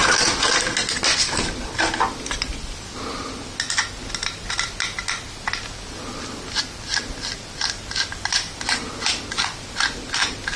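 Small metal clicks and taps from handling an aluminium M.2 SSD enclosure and working a precision screwdriver on the screw at its end: a quick flurry about half a second in, then single clicks two or three a second.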